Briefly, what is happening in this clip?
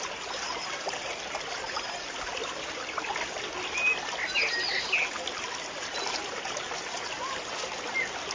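Steady trickling of running water.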